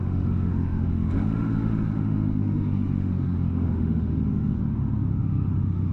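Honda Monkey minibikes' small single-cylinder engines running steadily while riding, with a change in engine note about a second in.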